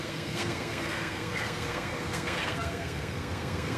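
Container freight train's loaded flat wagons rolling past at speed: a steady rumble, with a few sharp clicks and brief high squeals from the wheels.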